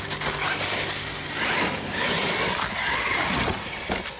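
RC short-course trucks driving on gravel and dirt: motors whining up and down, tyres scrabbling on grit, with sharp knocks as a truck crashes and tumbles over.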